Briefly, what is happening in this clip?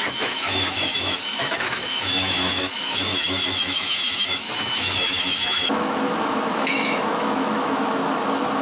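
Makita angle grinder with a flap disc running against a steel plate, its whine wavering as it is pressed and eased.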